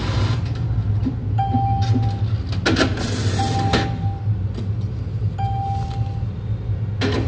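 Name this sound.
traffic, ATM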